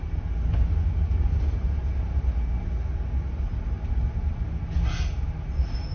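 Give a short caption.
Double-decker bus running through city traffic, heard from inside the upper deck: a steady low rumble of engine and road noise, with a few short rattles and clicks from the bodywork.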